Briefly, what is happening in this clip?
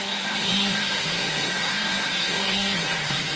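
A steady low hiss.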